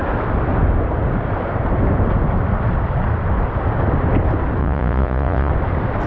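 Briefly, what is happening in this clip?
Choppy, fast-moving river water rushing and splashing against a whitewater kayak's bow, with wind buffeting the microphone.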